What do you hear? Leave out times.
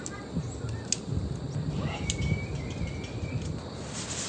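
Tent being put up.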